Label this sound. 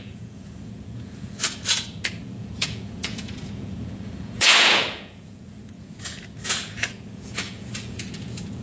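rifle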